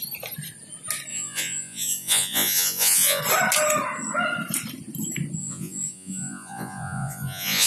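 Hands thinning a water apple tree's flower-bud clusters: leaves rustle and brush, and buds snap off with sharp clicks, the loudest about two and two and a half seconds in. A rooster crows in the background in the middle.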